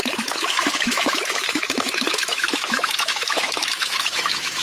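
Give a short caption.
Water trickling and splashing steadily as it runs over concrete into a small garden pond.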